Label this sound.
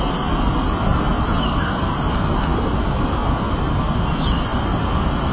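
birds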